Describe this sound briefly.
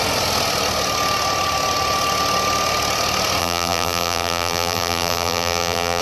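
Massey Ferguson 260 Turbo tractor's three-cylinder diesel running steadily under load while driving a wheat thresher, engine and threshing drum together making a dense, continuous din. A tone within it wavers slightly in pitch now and then.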